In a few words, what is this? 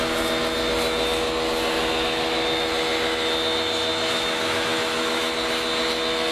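machine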